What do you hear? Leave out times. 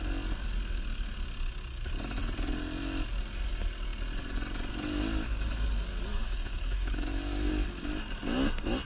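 Dirt bike engine running through a wooded singletrack ride, its note rising and falling as the throttle is worked, over a steady low rumble.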